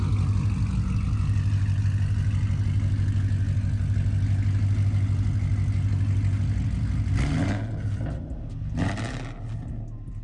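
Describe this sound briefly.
2014 Ford Mustang GT's 5.0 V8 running through catless JBA 1-7/8-inch long-tube headers and an off-road X-pipe, idling loudly.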